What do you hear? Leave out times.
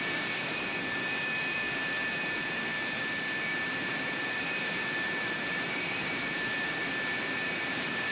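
F-104 Starfighter's J79 turbojet running steadily on the ground: a loud, even rushing hiss with several steady high whining tones, unchanging throughout, inside a hardened aircraft shelter.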